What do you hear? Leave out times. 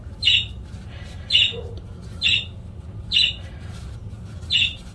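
A bird chirping over and over.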